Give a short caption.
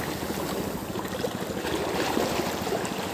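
Steady noise of wind and small waves lapping on open water, with wind buffeting the microphone.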